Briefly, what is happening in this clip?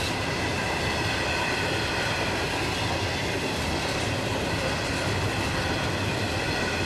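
Long rake of steel coal hopper wagons rolling past, wheels running steadily on the rails, with a high squeal in several pitches that wavers slightly.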